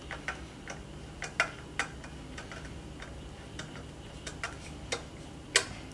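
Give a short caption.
Nut driver turning small screws into a plastic pool pump diffuser.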